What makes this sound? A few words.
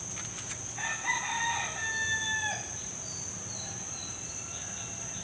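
rooster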